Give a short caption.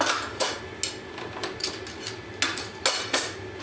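Steel F-clamps clanking and clicking as they are handled and tightened along wooden boards clamping a hot blade, in irregular clusters of sharp metal knocks. A gas forge runs underneath with a steady roar.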